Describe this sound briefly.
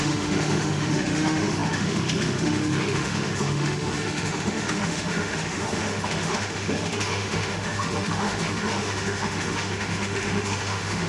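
Water pouring in a stream into a dough mixer's large metal bowl, a steady splashing fill, with a steady low hum underneath.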